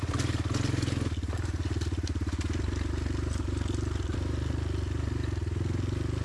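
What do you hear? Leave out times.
Hengjian CB250 dirt bike's 250 cc single-cylinder four-stroke engine running under way at part throttle.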